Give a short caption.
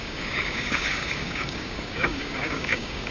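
Shallow river water splashing and sloshing around an inflatable raft as a person wades beside it and moves it, a scatter of short splashes over a steady low rush.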